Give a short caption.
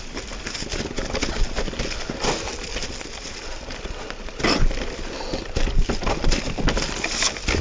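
Canyon electric mountain bike rattling and knocking irregularly as it rolls over leaf-litter and rocks on singletrack, tyres crunching through dry leaves.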